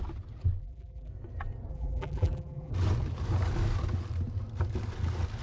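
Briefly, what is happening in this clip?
Rummaging through rubbish in a plastic wheelie bin: plastic bags and wrappers rustling and crinkling, with plastic drink bottles and aluminium cans knocking and clicking as they are handled. A steady low rumble runs underneath.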